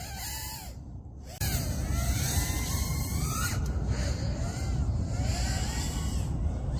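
FPV quadcopter's motors and propellers whining, the pitch gliding up and down with the throttle; about one and a half seconds in it gets louder, with added rumble and wind noise as the quad flies fast and low.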